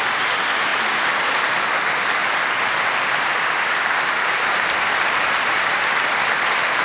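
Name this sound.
audience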